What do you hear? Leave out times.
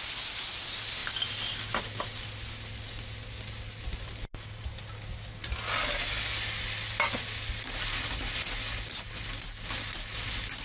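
Sauce sizzling as it is poured into hot oil and garlic in a steel wok.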